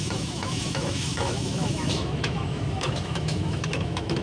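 Food sizzling in a hot pan, with sharp clicks and taps of utensils; the sizzle fades about two seconds in, leaving the clicks over a steady low hum.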